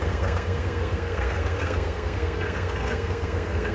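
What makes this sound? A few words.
scissors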